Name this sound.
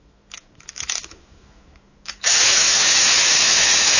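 power tool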